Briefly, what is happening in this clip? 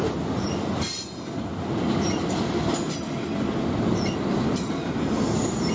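Double-stack intermodal well cars rolling past on the rails: a steady low rumble of steel wheels on track.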